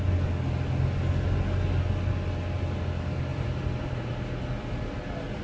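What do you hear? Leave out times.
Volvo B5LH hybrid double-decker bus heard from inside the lower deck.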